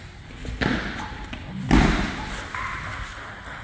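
Table tennis play: a sharp ping-pong ball hit, then a louder, deeper thud about a second later.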